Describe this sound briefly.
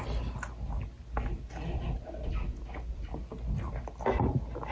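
Close-up chewing and biting of pizza: irregular wet mouth sounds with small crunches of crust, plus a few sharper clicks, the loudest a little past the three-quarter mark.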